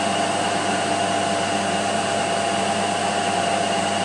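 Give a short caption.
Emco PC50 CNC lathe running a turning pass on a brass rod: a steady mechanical whine with several constant tones from the spindle drive and axis motors, taking the rod from 8.2 to 7.8 mm diameter.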